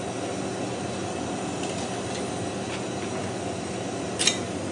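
Steady low hum and hiss of neon-workshop equipment, with a single short glassy click about four and a half seconds in as the glass tube is handled.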